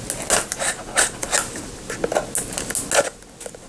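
A knife blade cutting and scraping at a small cardboard box: a series of short, sharp cuts through about the first three seconds, then quiet.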